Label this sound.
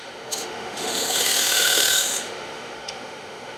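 wood lathe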